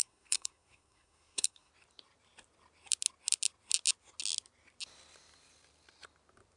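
Carving knife slicing thin shavings off a wooden spoon bowl: short, crisp cuts, a few singly and then a quick run of them about three to four and a half seconds in, before a fainter, softer stroke.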